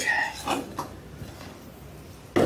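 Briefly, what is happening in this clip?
Wired ribbon crinkling and rustling as a bow is twisted tight with a pipe cleaner.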